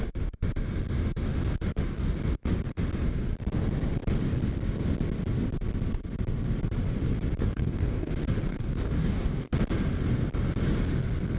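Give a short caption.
Wind rushing over the microphone of a motorcycle ridden at road speed.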